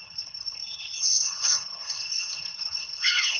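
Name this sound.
animal call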